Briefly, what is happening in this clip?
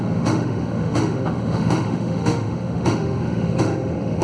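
Yezdi motorcycle's single-cylinder two-stroke engine running at a steady idle.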